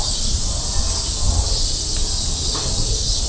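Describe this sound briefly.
Summer cicada chorus.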